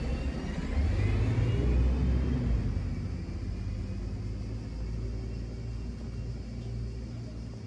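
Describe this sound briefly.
Street traffic with a motor vehicle passing close.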